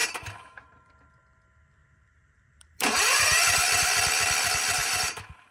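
Generac portable generator's electric starter cranking the engine for about two and a half seconds, with an even chugging pulse, then stopping without the engine catching: it is being cranked unchoked and fails to start. A short loud burst comes right at the start, and a click just before the cranking.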